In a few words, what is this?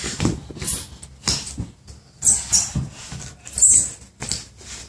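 baby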